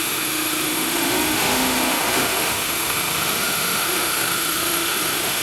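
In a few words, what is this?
jigsaw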